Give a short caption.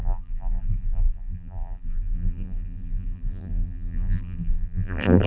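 Water heard underwater by a diving snorkeler: a muffled low rumble with scattered bubbling and clicks.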